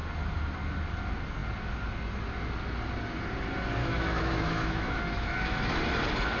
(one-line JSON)
{"title": "Wenhua Rd., Yingge Dist., New Taipei City - Railway crossings", "date": "2012-06-20 08:02:00", "description": "Railway crossings, Traffic Sound, Traveling by train\nSony PCM D50+ Soundman OKM II", "latitude": "24.96", "longitude": "121.36", "altitude": "51", "timezone": "Asia/Taipei"}